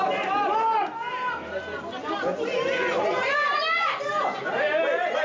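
Several voices shouting and calling over one another at once, with no single voice standing out, from the crowd and players during open rugby play.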